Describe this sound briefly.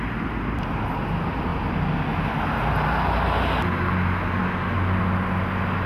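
Street traffic noise: a steady wash of passing vehicles with a low engine hum that shifts in pitch now and then.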